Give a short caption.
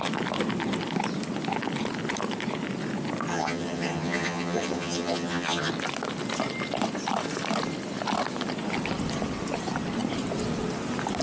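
A Doberman gnawing on a piece of raw food held between her paws.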